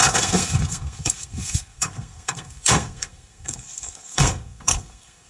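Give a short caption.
Luggage shoved into the back of a Toyota Hilux pickup with a shuffle and small knocks.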